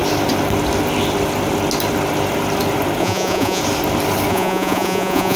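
Aquarium water bubbling and trickling steadily, over a steady low hum.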